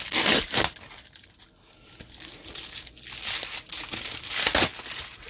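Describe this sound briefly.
Plastic bubble mailer being torn open along its perforation and handled, crinkling and rustling, with several sharp rips.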